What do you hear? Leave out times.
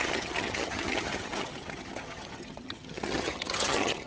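Dry cat kibble being poured from a crinkling plastic bag into foam trays, in three long noisy bursts of bag rustle and pattering pellets.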